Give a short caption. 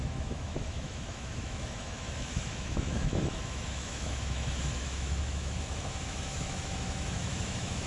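Komatsu D155A bulldozer's diesel engine running as the machine works.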